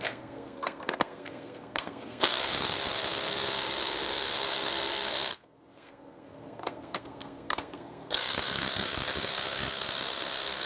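Cordless power ratchet running in two steady bursts of about three seconds each, backing bolts out of an engine's cylinder head. Short metallic clicks and clinks from handling the tool and parts come before, between and after the bursts.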